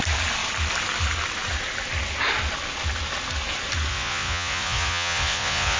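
Pan of vegetables and sardines in broth simmering over an open wood fire: a steady sizzling hiss.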